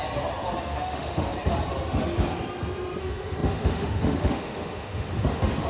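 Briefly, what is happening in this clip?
Odakyu 3000 series electric train pulling out of a station and gathering speed, its wheels knocking over rail joints in a quickening series of clacks under the running noise. The train was being withdrawn from service over a reported abnormal noise.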